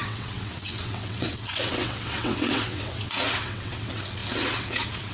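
A person chewing and crunching a biscuit, close to the microphone, with irregular crunches about once a second.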